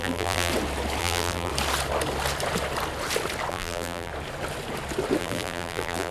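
Shallow river water splashing and sloshing around a chest-mounted GoPro as a dog wades, the camera dipping at the surface. A low steady rumble fades out about two and a half seconds in.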